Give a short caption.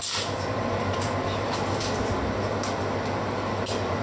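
Small knife peeling onions by hand: scattered short scrapes, crackles and taps of the blade and dry papery skins.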